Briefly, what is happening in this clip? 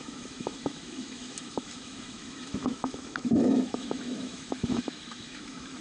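Underwater hockey heard from underwater in a pool.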